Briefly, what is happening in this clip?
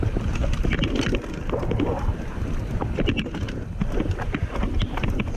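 Mountain bike riding down a dirt singletrack: heavy wind buffeting on the microphone over a steady tyre rumble, with frequent sharp rattles and knocks as the bike goes over bumps.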